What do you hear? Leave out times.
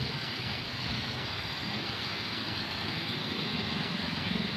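Heavy rain pouring down, with trucks and motorcycles going by on the wet road, their engines swelling and fading as they pass.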